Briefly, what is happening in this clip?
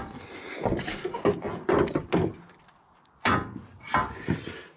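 Heavy steel sawmill track sections, quarter-inch-thick steel, being lifted and set down on a wooden crate pallet: an irregular string of thunks, knocks and scrapes, with a few short pauses.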